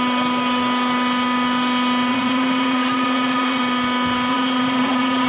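Heavy machinery running with a steady whine that holds one pitch throughout.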